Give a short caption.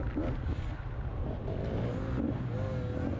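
Enduro motorcycle engine heard from an onboard camera while racing on a dirt track, its pitch rising and falling as the throttle opens and closes, over heavy rumbling wind noise on the microphone.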